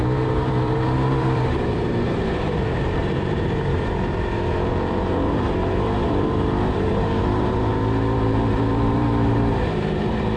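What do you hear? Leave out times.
FPV quadcopter's brushless motors and propellers whining, the pitch rising and falling again and again as the throttle changes.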